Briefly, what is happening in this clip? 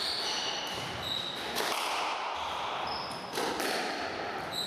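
Squash rally: the ball struck by rackets and smacking off the walls again and again, with short high squeaks of shoes on the wooden court floor in between.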